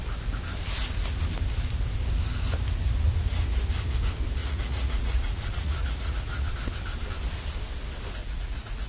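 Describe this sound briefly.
Close rubbing and scratching of a coloring medium worked back and forth over paper in continuous shading strokes, with a steady low hum underneath.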